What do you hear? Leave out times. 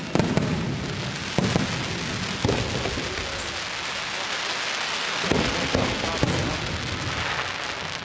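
Fireworks display: aerial shells bursting. It opens with a dense crackling hiss.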